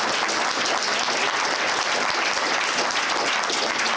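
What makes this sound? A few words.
applause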